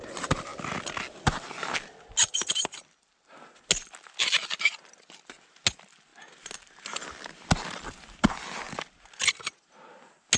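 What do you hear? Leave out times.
Ice tools and crampons striking hard water ice.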